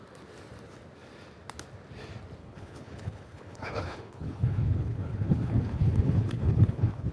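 Wind buffeting a phone's microphone, light at first and gusting strongly from about four and a half seconds in, with a few faint ticks and rustles from walking through wet undergrowth.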